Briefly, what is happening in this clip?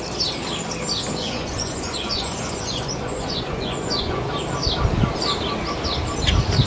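A small bird chirping over and over.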